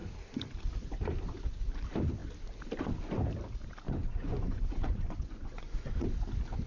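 Choppy water slapping irregularly against the side tube of an inflatable boat, about once a second.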